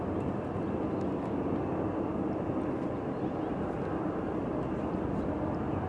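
Steady, distant jet-engine rumble of a Boeing 767-200 freighter flying in with its landing gear down.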